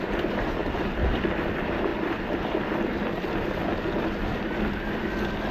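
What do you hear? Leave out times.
Steady wind and riding noise.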